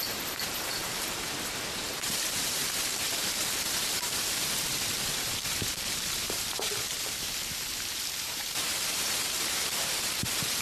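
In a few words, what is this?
disc golf basket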